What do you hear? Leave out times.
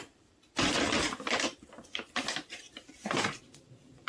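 Brown paper crinkling and rustling in loud bursts and short crackles as a cat pounces on it and scrabbles over it.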